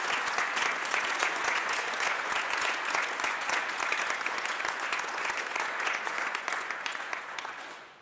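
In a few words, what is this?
audience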